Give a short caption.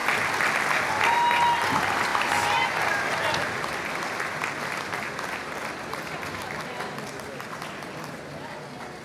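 Audience applauding, a dense patter of clapping that fades away gradually.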